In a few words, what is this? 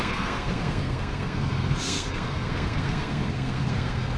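motorcycle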